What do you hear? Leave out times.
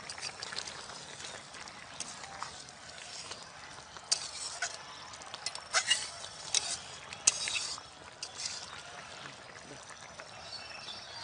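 Eggplant and tomato curry simmering in a wok while a metal spatula stirs it.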